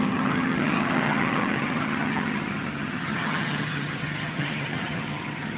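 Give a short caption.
A road vehicle's engine passing close by.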